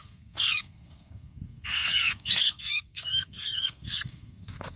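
Freshly trapped red-headed babbler giving distress calls: a few harsh, rasping calls, then about three seconds in a quick run of four wavering whistled notes.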